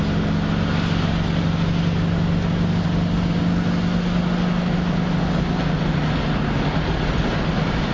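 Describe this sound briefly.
Car driving along a road, heard from inside the cabin: a steady low engine hum under constant tyre and road noise.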